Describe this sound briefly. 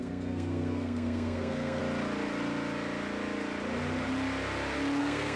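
Stock Ford 7.3L Godzilla pushrod V8 making a full-throttle pull on an engine dyno, a baseline run on the stock engine.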